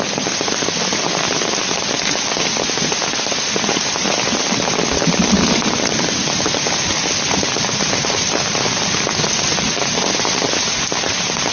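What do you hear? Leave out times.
Light rain falling steadily, with many separate drops ticking close by.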